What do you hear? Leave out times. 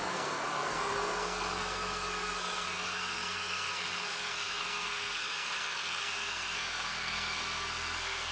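Power drill fitted with a round sanding disc, running steadily as it sands the edge of a hole cut in a wall panel.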